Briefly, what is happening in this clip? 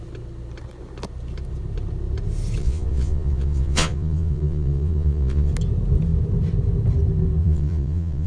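Low rumble of a car rolling slowly, heard from inside the cabin, with a few sharp clicks.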